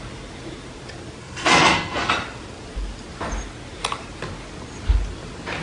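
Light clicks and knocks of a plastic spoon and bowl being handled on a child's plastic table: a few scattered taps, with one louder clatter about one and a half seconds in.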